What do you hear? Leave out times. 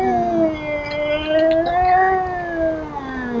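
Domestic cat yowling to warn off an intruding cat.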